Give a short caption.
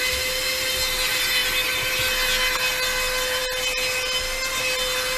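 An electric motor running steadily with a high whine over a rushing hiss.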